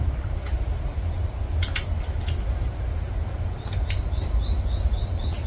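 Steady low outdoor rumble with a few sharp clicks; from about three and a half seconds in, a small bird calls a quick run of short, high, rising chirps, about four a second.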